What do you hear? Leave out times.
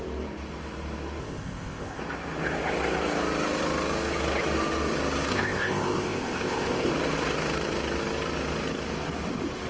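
Racing kart engines revving up and down as karts go round the corner, the engine note rising and falling in waves.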